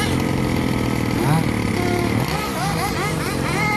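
Radio-controlled model car running with a steady engine-like drone, with people's voices over it.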